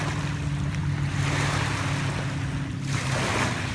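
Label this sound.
waves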